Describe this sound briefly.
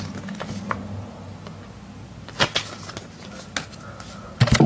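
Cardboard box and Echo Dot packaging being handled by hand: scattered clicks, taps and short rustles.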